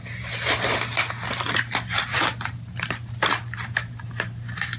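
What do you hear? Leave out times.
A toy train's cardboard-and-plastic blister pack being pulled and torn open: a run of sharp crackles and snaps from the plastic and card.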